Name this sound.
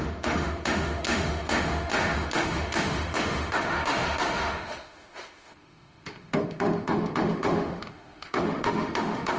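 hammer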